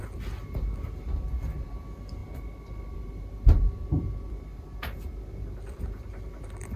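Upstairs neighbour's ordinary footsteps heard through the ceiling of a wooden apartment: dull low thuds ("don-don"), the loudest about three and a half seconds in, over a low rumble. The sound shows how readily walking on the floor above carries through the wooden structure.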